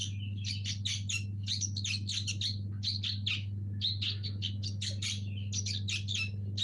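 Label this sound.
bulbul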